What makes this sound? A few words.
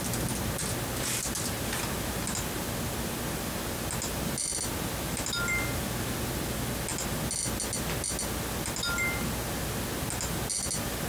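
remote control buttons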